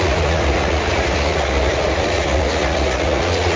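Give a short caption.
A field of NASCAR Cup stock cars running past at speed, their V8 engines blending into a loud, steady, deep rumble.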